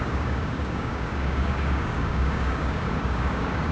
Trowell, UK - 0ver the M1 ...
Over the M1 ... on the walkway over the M1 that joins the services at Trowell ... Olympus LS 11 integral mics ... footsteps ... conversations ... traffic ...
Nottingham, UK, 15 May 2017, 14:00